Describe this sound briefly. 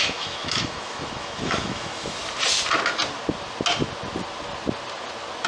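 Screws being worked out of a small metal hinge on an oak drop-lid with a hand screwdriver: scattered light clicks and clinks of the tool on screw and hinge.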